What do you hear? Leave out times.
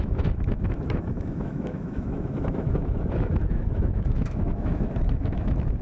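Wind rushing over the microphone at speed, over the rumble of a Bolliger & Mabillard hypercoaster train running along its track, with scattered sharp clicks and rattles.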